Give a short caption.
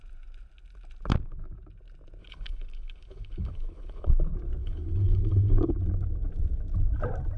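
Water sloshing and gurgling around a GoPro on a speargun at the surface and underwater, with a low rumble and irregular knocks and scrapes as the gun is handled.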